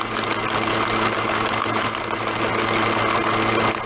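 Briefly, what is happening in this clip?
Homemade model jaw crusher running: its electric motor and belt drive hum steadily, with rapid sharp cracking and clatter as pebbles are broken between the jaws.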